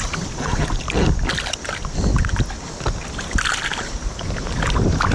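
River water rushing and splashing, with wind buffeting the microphone and scattered small splashes and clicks.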